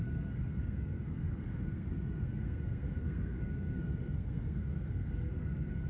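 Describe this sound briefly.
Cabin noise of a Boeing 737-900ER on approach, heard from a window seat by the wing: the steady low roar of its CFM56-7B engines and the airflow, with two steady whines, one high and one lower.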